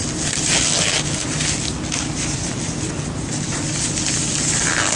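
Sterile nitrile gloves being pulled on by hand: faint scattered rustles and small snapping clicks of the glove material, with a sharper click near the end.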